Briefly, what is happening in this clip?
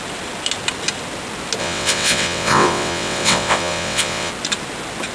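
Plastic clicks and snaps of a Transformers Masterpiece Rodimus Prime figure's chest panels being worked open by hand to reveal its Matrix of Leadership. The clicks are irregular, about a dozen of them.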